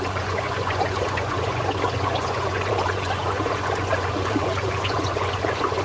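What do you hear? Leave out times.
Electric trolling motor humming steadily as the canoe moves, with water rushing and lapping along the hull.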